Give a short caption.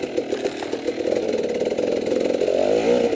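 Off-road dirt bike engine running at low revs, its pitch rising and falling a little as the throttle is worked through a tight, rocky rut. A few sharp knocks cut through.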